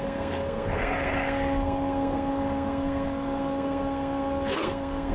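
Steady mechanical hum with several fixed tones, with a single short, sharp knock about four and a half seconds in.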